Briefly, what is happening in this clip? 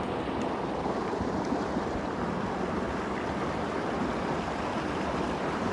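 Rocky mountain stream rushing steadily over boulders and small rapids.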